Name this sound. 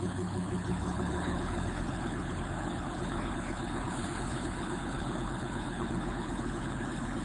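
diesel locomotive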